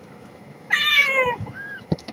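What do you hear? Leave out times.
Young kittens, about two and a half weeks old, mewing.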